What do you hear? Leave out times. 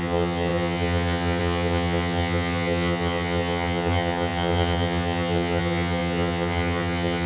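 Cub Cadet 122 garden tractor engine running steadily under load as it drags a weight-transfer pulling sled, with no change in pitch or level.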